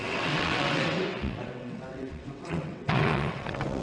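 Work sounds on an exhibition construction site in a large hall. There is a hiss for the first second and a half, then faint voices, then a single loud thump on a wooden panel about three seconds in.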